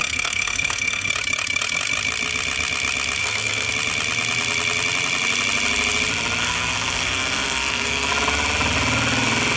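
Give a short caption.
Spark plug ignition test rig running, a bank of plugs firing in open air through solid-core plug wires.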